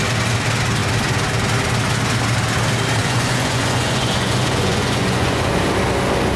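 Claas Lexion combine harvester at work cutting and threshing wheat: a steady low engine drone under an even rushing noise from the machine.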